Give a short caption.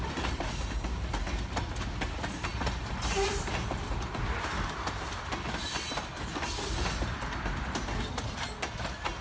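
Open-top hopper cars of a CSX rock train rolling past close by: a steady rumble of steel wheels on the rails, with a constant patter of short clicks and rattles from the cars.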